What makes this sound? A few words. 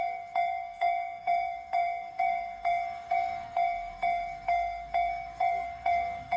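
crossing bell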